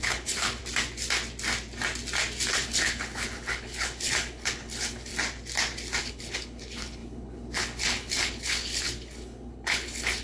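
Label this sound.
spice grinder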